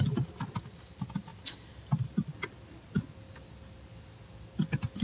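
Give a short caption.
Typing on a computer keyboard.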